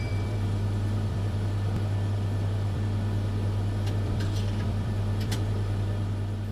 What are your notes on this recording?
Mikrofon innen / microphone inside, (Zoom H2, builtin mics, 120°)